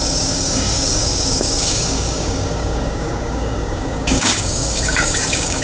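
Metro-North M7 railcar toilet flushing. Rinse water hisses into the stainless bowl and stops about one and a half seconds in, then a sudden loud whoosh about four seconds in as the bowl empties, over the low rumble of the moving train.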